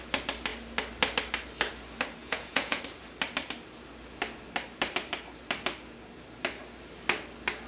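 Chalk on a chalkboard writing a column of digits and colons: many sharp taps and short scratches in quick irregular clusters, with brief pauses between the lines written.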